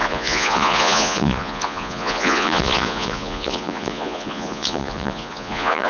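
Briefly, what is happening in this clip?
Water rushing and splashing around a plastic sit-on-top kayak running a shallow riffle, swelling and easing with the paddle strokes.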